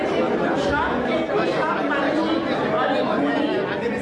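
Speech only: a woman talking into a microphone.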